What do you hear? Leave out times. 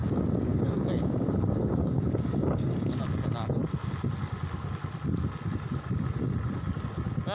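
A motorcycle running while on the move, with steady wind noise over the microphone.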